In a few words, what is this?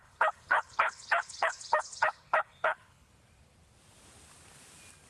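turkey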